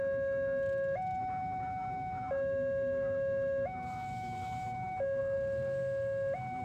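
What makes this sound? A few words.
level crossing alarm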